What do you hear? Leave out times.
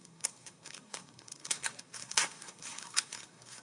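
Mod Podge-coated tissue paper being torn and pulled off the edges of a small wooden cutout by hand: a scattering of irregular short rips and crinkles.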